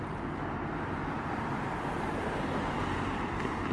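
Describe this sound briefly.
Fire engine's diesel engine running at idle.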